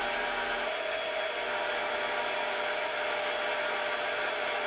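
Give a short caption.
Grizzly mini lathe running steadily with a constant motor whine, while a hand-held tool rubs against the spinning brass tube in stretches that start and stop a few times.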